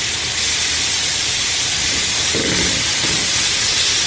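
Beetroot frying in sunflower oil in a skillet, with a steady sizzle.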